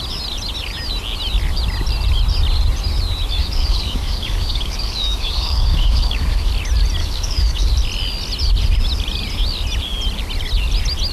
Drents-Friese Wold 3a - Silence#3a